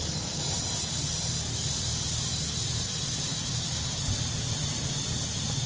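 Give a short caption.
Steady outdoor ambience: a high, continuous insect drone with a low steady rumble beneath it.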